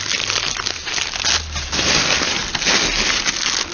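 Clear plastic bags crinkling and rustling as bagged products are handled and lifted out. Many small crackles, with a sharper one about one and a half seconds in.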